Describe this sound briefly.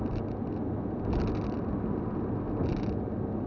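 Steady road noise of a car driving at motorway speed, tyres and engine running evenly, with a few brief knocks or clicks.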